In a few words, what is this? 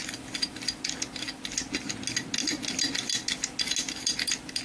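adjustment knob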